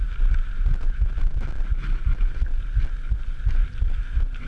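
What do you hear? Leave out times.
Mountain bike rolling fast down a rough dirt trail, heard on a rider-mounted camera: wind rumbling on the microphone, with the bike rattling and knocking constantly over the bumps.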